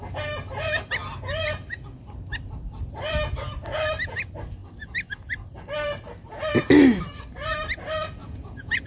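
Chickens clucking and squawking in a noisy ruckus, with short high peeps from goslings close by. About six and a half seconds in comes the loudest call, one whose pitch falls steeply.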